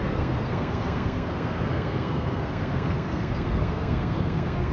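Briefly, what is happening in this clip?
Airbus A321-200 jet airliner heard from a distance on its landing approach and touchdown: a steady rumble of engine and air noise, heaviest in the low end, with no distinct touchdown thump.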